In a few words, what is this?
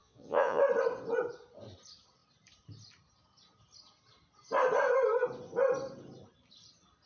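dog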